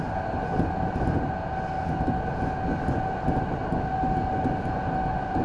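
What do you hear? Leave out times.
Odakyu Series 1000 electric train car with Mitsubishi SiC-MOSFET VVVF traction running, heard from inside.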